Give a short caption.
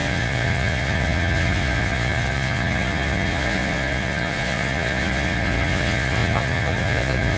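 Bench grinder running with a steady motor hum while the tip of an 8 mm stainless steel rod is ground to a point on its wheel.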